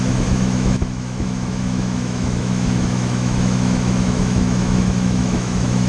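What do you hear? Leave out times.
Jet ski engine running steadily at speed while towing a biscuit tube, over the rush of water and spray in its wake.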